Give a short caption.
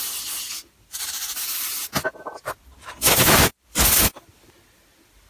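Small Honda GX120 carburettor parts being cleaned: two short hisses of spray.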